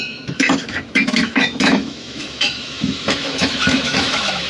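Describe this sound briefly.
Cups, pots and utensils clinking and knocking as they are handled in a small boat's galley.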